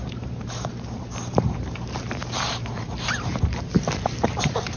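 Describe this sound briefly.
A Yorkshire terrier in labour making faint, quick wet clicks and smacks, scattered irregularly, over a steady low hum.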